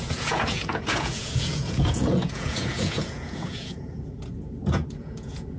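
Paper rustling and sliding as loose planner pages are lifted, shuffled and laid flat on a table, with a soft knock about two seconds in and another about five seconds in. The rustling stops after about four seconds.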